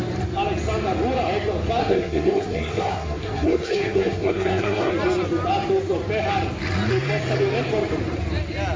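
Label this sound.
race car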